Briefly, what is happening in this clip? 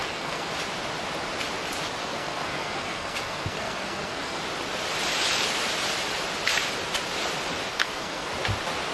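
Bay laurel branches being cut with a sickle and handled.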